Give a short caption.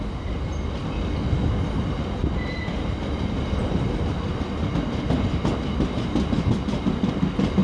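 Empty bogie coal hopper wagons of a freight train rolling past at speed, their wheels clattering over the rail joints with a faint, steady high squeal.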